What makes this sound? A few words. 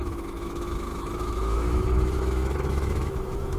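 motorcycle engine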